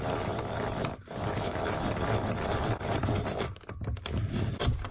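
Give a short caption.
Power drill boring through a turned wooden spindle.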